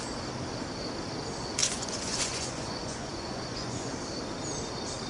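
Forest ambience: a steady high-pitched drone of insects over a faint hiss, with one short sharp sound about one and a half seconds in.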